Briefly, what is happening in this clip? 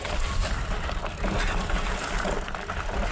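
Brush and twigs rustling and crackling as a mountain bike and its rider push through overgrown vegetation, with many small snaps and a steady low rumble underneath.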